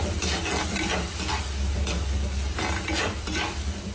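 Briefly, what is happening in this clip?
Onion-tomato masala frying and sizzling in a clay pot while a spatula stirs it, with many quick knocks and scrapes of the spatula against the pot.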